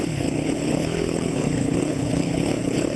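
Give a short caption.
Husqvarna TE 250 enduro motorcycle's single-cylinder engine running under way on a dirt track, its pitch rising and falling with the throttle.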